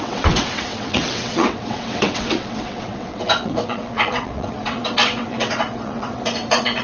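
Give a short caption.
Irregular clicks, taps and knocks of someone handling objects at a kitchen counter.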